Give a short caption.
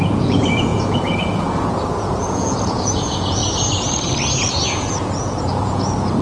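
Birds chirping over steady outdoor background noise.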